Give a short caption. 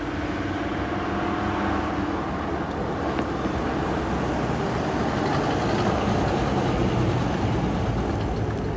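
Mercedes-Benz G-Wagon 250GD's OM602 inline-five turbo diesel running as the truck drives by, the engine note swelling as it approaches, fading away.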